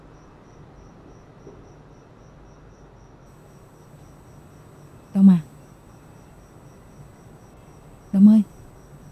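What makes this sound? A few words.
cricket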